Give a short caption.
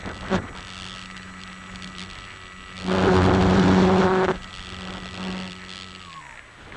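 Radian glider's electric motor and propeller whining.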